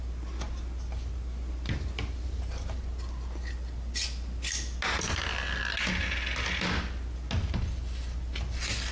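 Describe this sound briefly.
Handling sounds of 3D-printed plastic clock parts.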